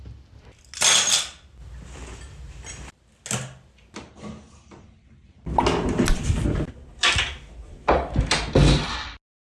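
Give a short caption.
A run of short household handling sounds, clunks, knocks and rustles, in about eight separate bursts with brief silent breaks between them.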